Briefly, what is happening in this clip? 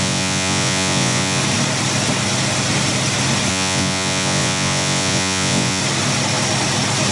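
1975 Plymouth Valiant's engine, fitted with a new Edelbrock carburetor, idling steadily under the open hood.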